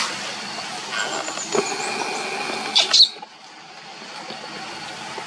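Baby monkey squeaking in distress: a few short high squeaks at the start and one loud, sharp squeal a little past halfway, then quieter.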